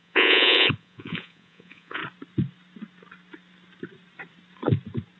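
Barn owl owlets hissing: two harsh, noisy hisses of about half a second each, one just after the start and one at the end. Between them come soft scrapes and knocks of the owlets shuffling in the nest box, over a faint steady low hum.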